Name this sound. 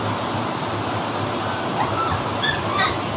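puppy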